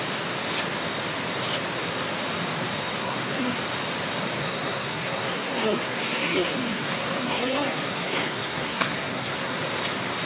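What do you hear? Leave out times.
Steady outdoor night ambience: an even hiss with a continuous high-pitched insect drone, broken now and then by light clicks of spoons on plates.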